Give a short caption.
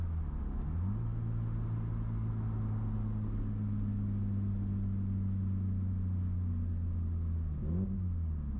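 Streetported 13B two-rotor rotary engine of a single-turbo Mazda RX-7 FD3S through its straight-pipe exhaust, revving up through a gear.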